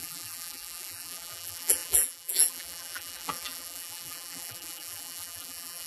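Pumpkin fritters frying in hot oil in a pan, a steady sizzle, with a wire skimmer knocking against the pan a few times about two seconds in and once more a little later.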